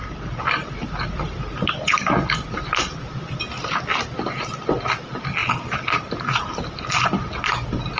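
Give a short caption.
Close-miked chewing and biting of a flaky cheese roll pastry.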